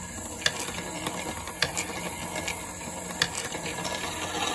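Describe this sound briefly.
Steel balls running through a 3D-printed PLA marble machine with a chain-and-bucket lift and spiral tracks, rolling and rattling on the plastic. Over the rolling there is a dense, irregular run of sharp clicks as the balls drop and strike each other and the track.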